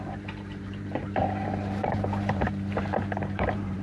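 Scattered light clicks and taps of hands handling the camera and small plastic spider pots on a wooden desk, the sharpest tap about two seconds in.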